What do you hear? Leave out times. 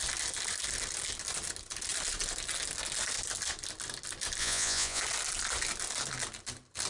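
A trading-card box and its packs being opened by hand. Scattered scrapes and taps of cardboard and packaging come first.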